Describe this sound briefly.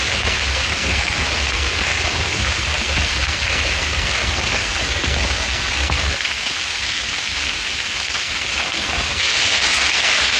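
Steady rain falling on a pond, with scattered small drop ticks.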